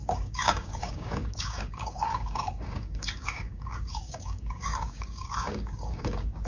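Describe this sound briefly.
Soft, powdery ice being chewed close to the microphone: an irregular run of crunches and crackles, with a few louder bites.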